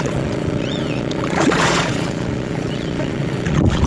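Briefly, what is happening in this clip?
Water splashing and sloshing as a fisherman wades waist-deep in a muddy lake and hauls in a cast net.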